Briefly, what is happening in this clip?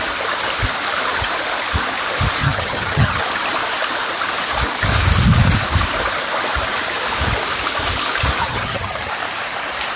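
Steady rushing outdoor background noise.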